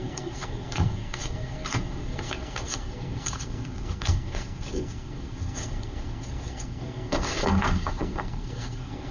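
Football trading cards being handled and flipped through by hand: faint scattered clicks and slides of card stock, with a louder rustle and knock about seven and a half seconds in.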